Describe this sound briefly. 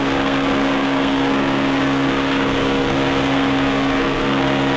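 Powered parachute's engine and propeller running steadily in flight, heard from on board.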